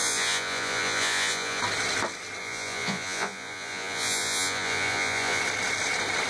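1995 Ford Mustang 3.8-litre V6 idling steadily, with a few short hisses of aerosol brake cleaner sprayed around the PCV hose to test for a vacuum leak. The idle does not change with the spray, a sign that there is no leak at that hose.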